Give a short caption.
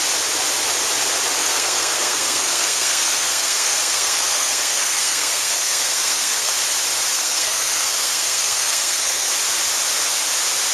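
Steady rush of a waterfall pouring over rock ledges.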